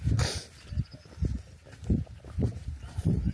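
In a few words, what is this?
footsteps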